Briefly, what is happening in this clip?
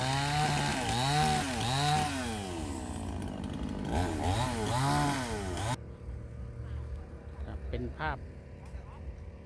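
Small two-stroke chainsaw cutting bamboo poles.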